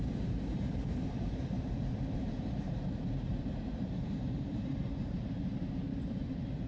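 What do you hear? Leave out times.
Freight train of enclosed autorack cars rolling past, its steel wheels on the rails making a steady low rumble throughout.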